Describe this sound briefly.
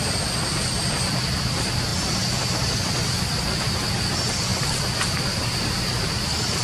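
Forest insects droning steadily at one high pitch, with a few faint short chirps now and then.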